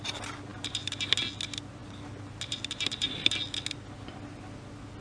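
A small plastic automotive relay handled in the fingers: a sharp click, then two runs of rapid light clicking and scratching as its case and metal pins are turned over and rubbed.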